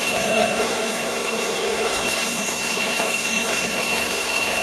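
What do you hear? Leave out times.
Gyroscopic inertial thruster running with its gyros spinning.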